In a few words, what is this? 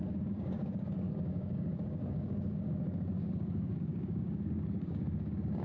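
motorcycle engine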